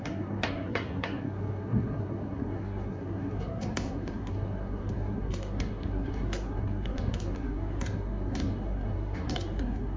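Scattered light clicks and taps of a metal teaspoon against a small glass dish and a ceramic bowl, with handling of a paper sachet of powdered food colouring, over a steady low hum.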